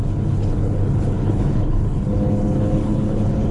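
Ferrari Portofino's twin-turbo V8 running at a steady cruise with tyre and road noise, heard from inside the cabin: a low, even rumble. A faint steady hum joins it about halfway through.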